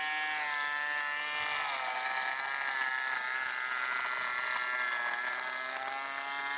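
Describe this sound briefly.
POPOMAN TECCPO 18V cordless twin-blade planer, fitted with Bosch blades, planing a painted pine beam at a 1.5 mm depth of cut: a steady motor whine with the blades chipping the wood.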